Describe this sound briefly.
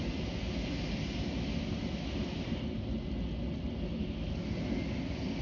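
Shinkansen bullet train running at speed, heard from inside the passenger cabin: a steady low rumble and rush of running noise.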